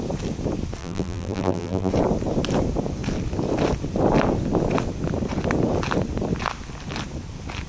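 Footsteps crunching on a gravel and dirt park path at a steady walking pace, about two steps a second. One sharper click, about two-thirds of the way through, is the loudest moment.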